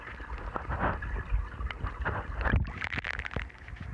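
Wind rumbling on the microphone, mixed with the knocks and rustles of a handheld camera being moved around.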